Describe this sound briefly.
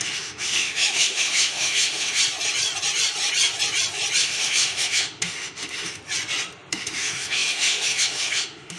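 Wire balloon whisk beating and scraping against a metal frying pan in quick, continuous strokes, whisking milk powder into milk and ghee to break up lumps.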